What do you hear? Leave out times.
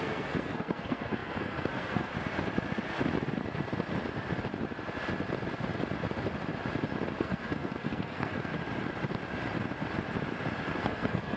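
Motor vehicle's engine pulling through the gears.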